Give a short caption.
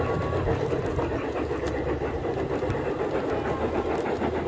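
Large-scale garden railway train rolling past on its track: a steady rumble of wheels with scattered light clicks.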